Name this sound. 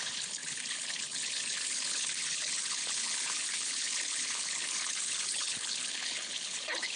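fountain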